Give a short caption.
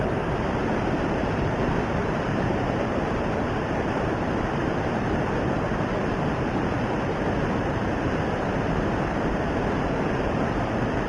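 Steady rush of fast-flowing water.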